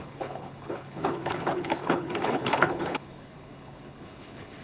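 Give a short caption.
Bernina B 325 sewing machine stitching through the thick seam of a folded trouser hem.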